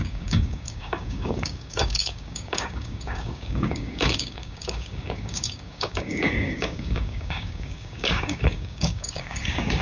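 A Maine Coon cat chewing and crunching on a piece of breaded fried chicken, in faint irregular clicks and crunches. The metal tag on its collar jingles against the buckle as its head moves.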